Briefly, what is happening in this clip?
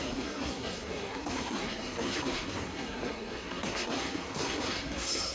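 An EF510 electric locomotive hauling a freight train past at speed.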